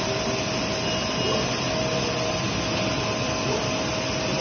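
iMaxcan UV flatbed printer running while its print-head carriage travels across the bed: a steady whirring hiss with a constant thin whine.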